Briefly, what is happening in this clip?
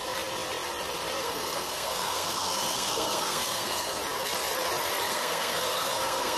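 Electric motor and gears of a 1/10-scale RC crawler whirring steadily as it drives, gradually getting louder.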